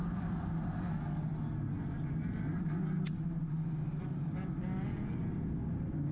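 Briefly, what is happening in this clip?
Hornet-class race car's four-cylinder engine running hard around an oval, its pitch climbing on the straights and dropping back in the turns several times, with a few faint clicks.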